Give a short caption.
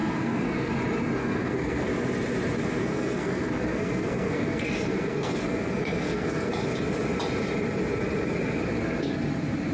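Steady roar of a gas wok burner, with a metal ladle scraping and clanking against a Chinese wok as vegetables are stir-fried.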